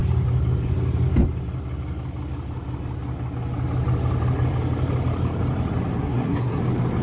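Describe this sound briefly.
2021 Ram 3500 dually pickup's engine idling with a steady low hum.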